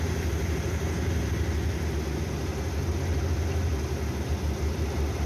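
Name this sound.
combine harvester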